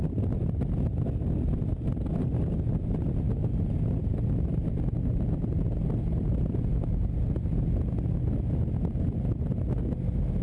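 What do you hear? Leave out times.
Indian motorcycle's V-twin engine running at steady cruising speed, with heavy wind noise on the microphone.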